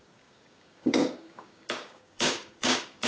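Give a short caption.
A hammer tapping a small nail into a plywood block.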